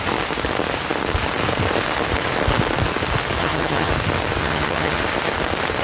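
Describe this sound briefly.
Heavy rain falling steadily on wet ground and water: a dense, even hiss with many separate drop hits.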